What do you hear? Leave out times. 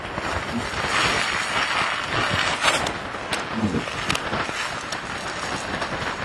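A rolled canvas tent being unrolled over a woven plastic tarp.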